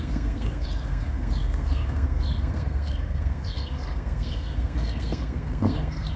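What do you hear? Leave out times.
Birds around a flock of racing pigeons at their loft.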